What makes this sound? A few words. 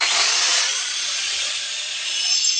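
angle grinder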